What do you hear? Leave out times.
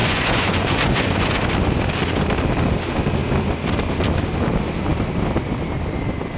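Wind rushing over the action camera's microphone in uneven gusts, over the low, steady hum of a 2005 BMW K1200S's inline-four engine.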